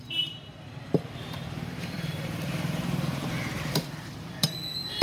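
Heavy butcher's cleaver chopping goat trotters on a wooden log block: a sharp chop about half a second in and three more in quick succession near the end. Under it, a vehicle engine hums, swelling and fading in the middle.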